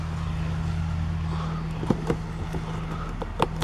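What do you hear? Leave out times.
Fingers picking at tape on a cardboard and clear-plastic toy box, giving a few short sharp clicks and crinkles. A steady low hum runs underneath.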